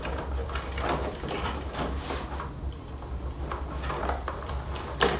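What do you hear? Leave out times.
Stiff rawhide lacing on the back of a frame drum being picked loose with an awl and pulled through: irregular clicks and rubbing sounds, over a steady low hum.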